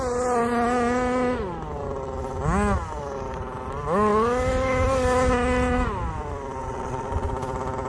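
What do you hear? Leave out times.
Small two-stroke engine of a radio-controlled car running hard, its pitch rising and falling over and over as the throttle is opened and shut.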